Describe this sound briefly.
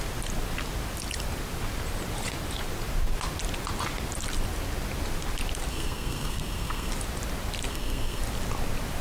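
A person chewing a mouthful of pot roast, carrots and potatoes with the mouth closed, close to the microphone. Scattered soft wet clicks and smacks of the mouth come at an uneven pace, with a few low thumps.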